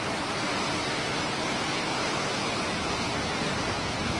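Floodwater rushing down a city street in a fast torrent, a steady roar of churning water.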